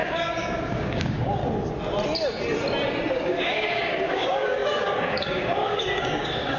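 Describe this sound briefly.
Voices of players and spectators calling out during a basketball game in a large gym, overlapping throughout, with a basketball bouncing on the hardwood floor now and then.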